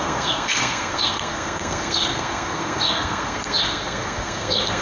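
A small bird repeats a short, high, falling chirp about six times, under a second apart. A few sharp clicks break in, the loudest near the middle: cats crunching dry kibble.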